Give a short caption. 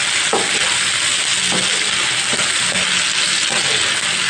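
Bitter gourd strips, onion, green chillies and tomato sizzling in hot oil in a non-stick frying pan. A wooden spatula stirs them, scraping and tapping against the pan at irregular moments.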